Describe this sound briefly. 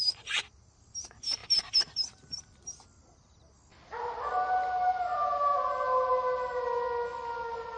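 Dog whimpering and yipping in many short, high-pitched squeals.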